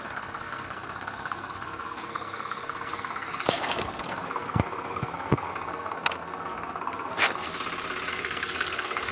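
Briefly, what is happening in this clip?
Swaraj 735 FE tractor's three-cylinder diesel engine idling steadily.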